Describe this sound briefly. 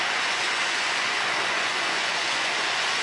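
Boeing 737-500's CFM56-3 jet engines running as the airliner taxis in to its stand.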